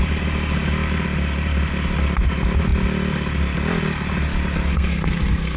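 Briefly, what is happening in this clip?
Dirt bike engine running as the bike is ridden, heard from a helmet-mounted camera, with frequent short knocks and clatter.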